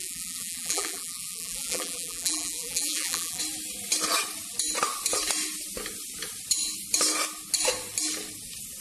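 Spiced onion-and-tomato masala sizzling in hot oil in a pressure cooker, with a spatula stirring and scraping against the pot bottom in irregular clicks.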